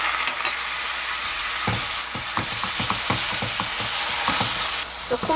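Soy sauce and syrup sizzling in the hot oil of a frying pan of dried young hairtail. From about two seconds in, a silicone spatula stirs and scrapes the pan in a quick run of ticks.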